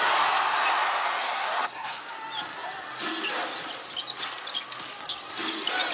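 Basketball game sound in an arena: a ball dribbled on the hardwood court and sneakers squeaking, over steady crowd noise. The crowd level drops suddenly about one and a half seconds in.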